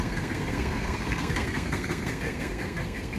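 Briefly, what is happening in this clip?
CSX freight train of open-top hopper cars rolling past at steady speed: a continuous rumble of steel wheels on the rails with fine, rapid clicking.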